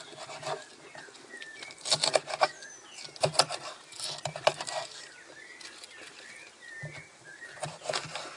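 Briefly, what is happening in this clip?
Kitchen knife chopping pitahaya (dragon fruit) flower pieces against a wooden cutting board, in short runs of quick cuts with pauses between.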